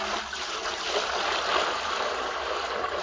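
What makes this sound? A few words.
water pouring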